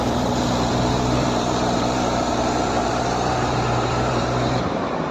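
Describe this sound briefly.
Diesel farm tractor engine running at steady revs under load while it pulls a trolley heaped with soil.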